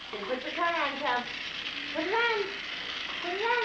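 A battery-powered toy car running along a flexible plastic race track, a steady high whir with fine rapid ticking, under several high-pitched calls from small children.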